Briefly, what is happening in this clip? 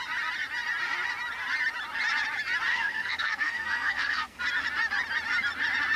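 A large flock of wild geese calling in flight.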